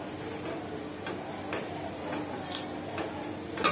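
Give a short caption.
Metal perforated ladle clinking and scraping against a stainless steel kadai while stirring a watery curry.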